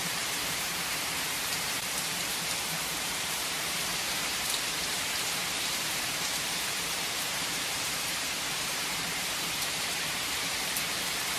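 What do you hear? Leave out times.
Steady heavy rain: an even, unbroken hiss with faint scattered drop ticks.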